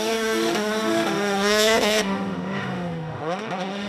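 Drift cars sliding in tandem: engines held at high revs with wavering pitch over tyre squeal. The tyre hiss cuts off abruptly about halfway through, leaving the engines, which dip and then climb in pitch again near the end.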